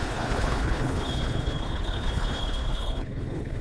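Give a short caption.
Motorcycle on the move: engine rumble under loud rushing wind and road noise on the bike-mounted camera's microphone.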